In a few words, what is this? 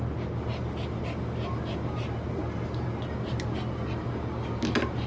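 brush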